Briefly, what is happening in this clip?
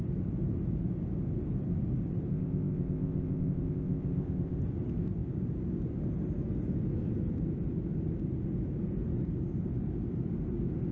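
Steady cabin noise inside a Boeing 737-800 in flight: a constant low rumble of its CFM56-7B turbofan engines and the airflow over the fuselage, heard at a window seat over the wing.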